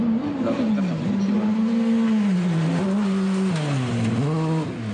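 Autocross racing car's engine running hard on dirt, its pitch holding high, then dropping sharply twice in the second half and climbing back each time.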